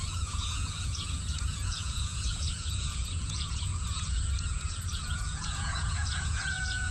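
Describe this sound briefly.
Wind rumbling on the microphone.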